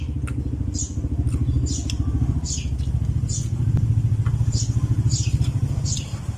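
A small bird giving short falling chirps over and over, about one every second, over the steady low rumble of an engine running.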